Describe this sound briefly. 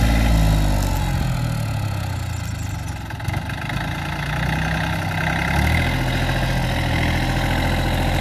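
Yanmar F200 compact tractor's diesel engine running while it drives a rotary tiller through the soil.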